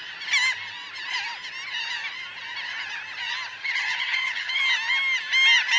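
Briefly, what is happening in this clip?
A large flock of laughing gulls calling at close range, many overlapping calls in a dense, unbroken chorus.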